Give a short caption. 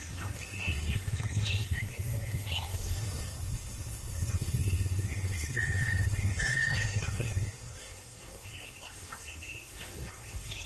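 Outdoor ambience.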